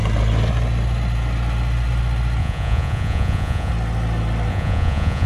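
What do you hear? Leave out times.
Heavy diesel engine of earthmoving machinery running steadily.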